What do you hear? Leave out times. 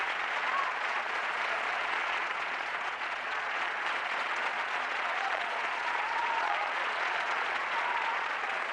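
Large studio audience applauding, a steady, unbroken round of clapping.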